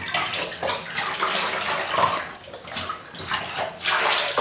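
Shallow bathwater splashing and sloshing in a bathtub as a small puppy is washed by hand, in irregular splashes that grow louder about four seconds in.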